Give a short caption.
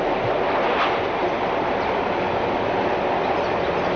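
A yellow self-propelled track maintenance machine running steadily along the rails as it approaches, its engine and wheels making a continuous rumbling noise.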